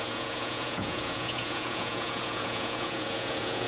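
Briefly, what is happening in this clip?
Mini lathe running steadily at about 845 rpm while a drill bores a pilot hole through the workpiece, with a steady hum and a constant high-pitched whine from the machine.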